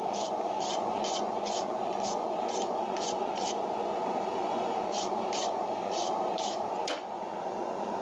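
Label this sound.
wire brush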